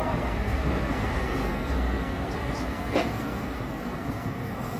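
Vintage tram passing close by on street rails: a steady low rumble of wheels and running gear, with one sharp clack about three seconds in.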